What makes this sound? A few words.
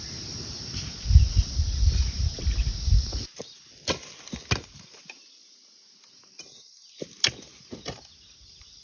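knocking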